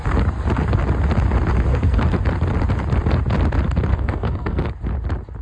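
Wind buffeting a phone microphone from a moving car, with road and vehicle noise underneath. It eases off and turns choppier about four and a half seconds in.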